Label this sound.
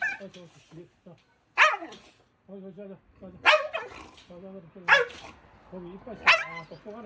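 dog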